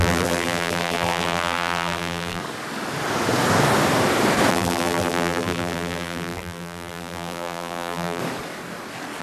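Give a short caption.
Ocean surf.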